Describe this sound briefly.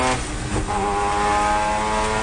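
Turbocharged Mazda RX-7 FD3S twin-rotor rotary engine heard from inside the race car's cockpit under hard acceleration. The revs climb in repeated runs, breaking off at each gear change.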